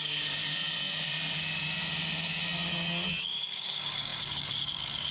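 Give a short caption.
A DeWalt 20V cordless angle grinder runs with a steady high whine, its disc grinding along a crack in a steel wood-stove plate to open it up for welding.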